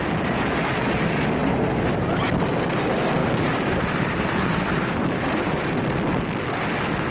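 A large fire burning with a steady rushing, rumbling noise: the hydrogen-filled airship Hindenburg going up in flames.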